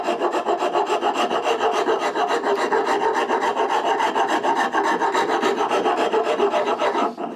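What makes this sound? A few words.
rasp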